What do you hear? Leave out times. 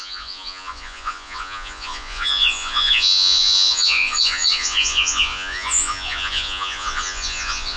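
Birds chirping and trilling over a faint steady hiss.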